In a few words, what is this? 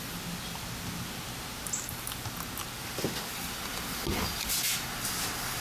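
room tone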